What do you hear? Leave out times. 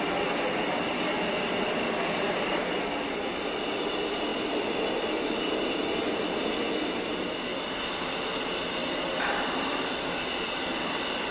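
Gas torch running with a steady rushing hiss as it heats cast bronze for patination.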